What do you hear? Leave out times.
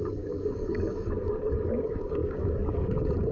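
Scuba breathing heard underwater through a regulator.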